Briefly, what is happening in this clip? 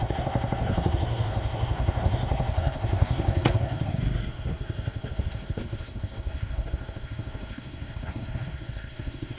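Honda CB223S single-cylinder motorcycle engine dropping from riding revs to a steady, quickly pulsing idle, over a constant high hiss.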